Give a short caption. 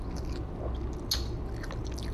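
A person eating deep-fried chicken close to the microphone: chewing, with crisp crunching bites and many small sharp clicks at irregular intervals, over a low steady hum.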